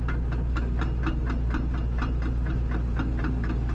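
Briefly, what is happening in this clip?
Excavator's diesel engine running steadily, heard from inside the cab, with a fast, even rattle over its drone.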